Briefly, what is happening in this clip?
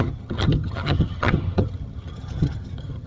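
Irregular sharp clicks and knocks of hard plastic being worked loose: the black plastic trim plate around the sliding-door pin of a VW T4 van being pried off.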